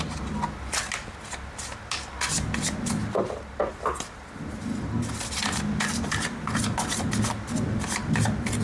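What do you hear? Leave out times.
A tarot deck being shuffled by hand, overhand, with many short, irregular snaps and taps of the cards over a low background rumble.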